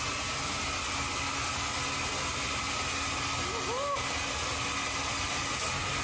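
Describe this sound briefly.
Fiat Uno 1.6R's naturally aspirated four-cylinder engine making a power pull on a chassis dynamometer.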